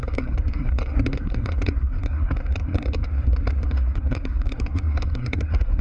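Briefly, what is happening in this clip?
Mountain bike ridden over dirt farm tracks, heard from a camera fixed to the bike by the rear wheel: a steady low rumble with constant rattling and clicking from the bike and its knobby tyres on the ground.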